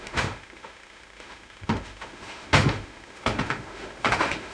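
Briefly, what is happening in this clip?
Irregular footsteps crunching over debris and old wooden boards, with scattered knocks.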